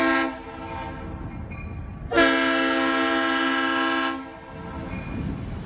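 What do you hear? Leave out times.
Norfolk Southern diesel locomotive's multi-note air horn sounding the grade-crossing warning: a long blast, a short one.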